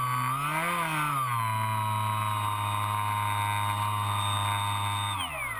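Electric motor and propeller of a Bixler RC plane, heard from the GoPro on the plane itself: a steady whine that rises and dips in pitch about half a second in. Near the end it winds down quickly as the throttle is cut.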